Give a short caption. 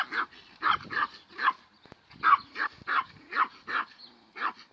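Small dog barking at a horse across a fence.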